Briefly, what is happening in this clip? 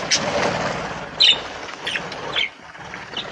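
English (exhibition) budgerigars chattering in a breeding shed.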